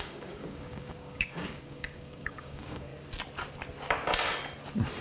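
A few sharp clinks of metal cutlery, the last one ringing briefly near the end, with quiet chewing as a spoonful of crab salad is tasted.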